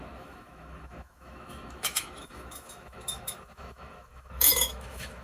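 Kitchen dishes clinking against a steel plate: a few light clinks, then one louder clatter a little before the end.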